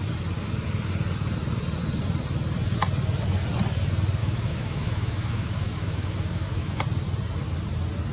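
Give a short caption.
Steady low background rumble, engine-like, with a constant high-pitched whine above it and a few sharp clicks.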